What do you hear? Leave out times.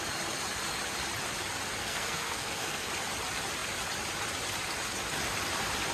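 Heavy rain pouring down steadily, a dense even hiss of drops.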